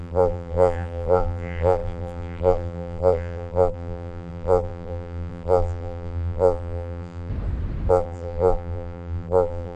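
A dog barking repeatedly: about a dozen short barks, roughly two a second, with a brief pause near the end.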